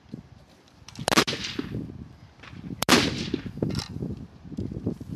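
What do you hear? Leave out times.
Rifle shots on a high-power rifle firing line.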